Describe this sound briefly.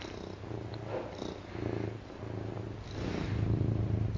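Domestic cat purring quietly while being stroked and massaged.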